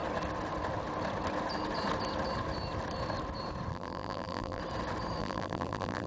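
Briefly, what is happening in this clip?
Steady rumble and rattle of a bicycle rolling along a paved path, picked up by a camera mounted on the bike.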